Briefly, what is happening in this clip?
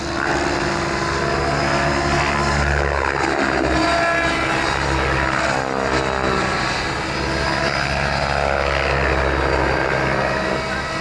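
Radio-controlled 3D helicopter flying aerobatics overhead: a steady motor and rotor whine whose pitch bends as the model swoops and passes, with repeated swells of rotor-blade whoosh during the hard manoeuvres.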